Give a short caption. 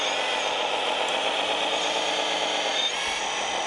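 Simulated diesel engine sound from a 1/14-scale RC wheel loader's sound module, playing through a small speaker and revving up and back down again and again as the loader works.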